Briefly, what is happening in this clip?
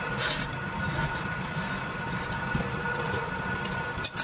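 Wood lathe running with a steady hum while a hand-held turning chisel scrapes and cuts a spinning wooden baluster. The cutting hiss comes and goes in short strokes as the tool is worked along the shape.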